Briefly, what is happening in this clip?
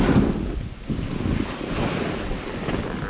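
A snowboard sliding down through snow.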